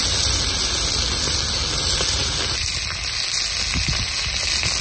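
Small whole fish sizzling on a hot round griddle pan: a steady frying hiss that cuts off suddenly near the end.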